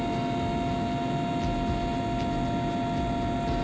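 Helicopter in flight: a steady engine whine over a low rumble.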